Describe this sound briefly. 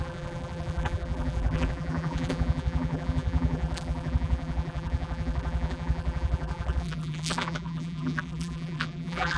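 Motorcycle engine running at low speed and idling, with a steady low pulsing hum.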